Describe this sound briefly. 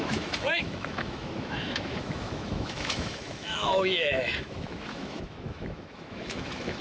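Strong wind buffeting the microphone over choppy open sea, with the rush of water around a small boat.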